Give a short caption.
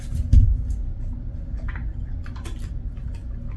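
Jindo dog chewing and licking a piece of kangaroo jerky: scattered short wet clicks and smacks.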